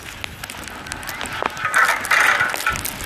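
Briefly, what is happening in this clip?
Skis sliding and crunching over snow.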